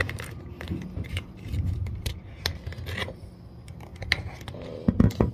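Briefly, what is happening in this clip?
Scattered small clicks, taps and metallic rattles of hands and parts being worked at a gas boiler's pilot and thermocouple assembly.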